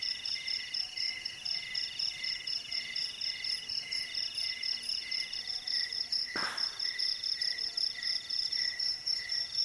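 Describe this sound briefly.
Night chorus of crickets and other insects: several overlapping calls at different pitches pulse evenly.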